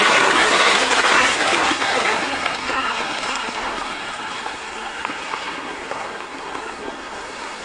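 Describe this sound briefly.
A rider in motorcycle jacket and SA1NT motorcycle jeans dragged along asphalt and gravel on a tow rope behind a car: a hissing, crackling scrape of fabric and grit on the road surface, an abrasion test of the jeans.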